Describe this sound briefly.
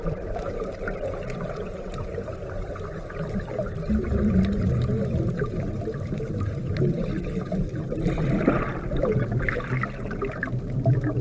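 Muffled underwater noise heard through a camera's waterproof housing, with a few bursts of bubbling from scuba divers' exhaled air.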